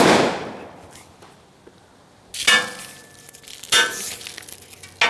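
A 12-gauge over-and-under shotgun firing a single 32 g No. 4 cartridge, a sharp blast that rings away over about a second. Three short sharp metallic clicks follow at intervals of about a second and a half, the first with a brief ringing.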